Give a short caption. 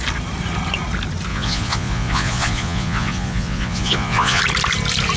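Hands splashing and sloshing in shallow, muddy rice-paddy water while groping for catfish.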